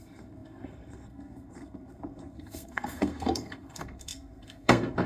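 Hands taking out a furnace air pressure switch and its small screw: scattered small clicks and rattles of plastic and metal parts, with a louder clatter about four and a half seconds in.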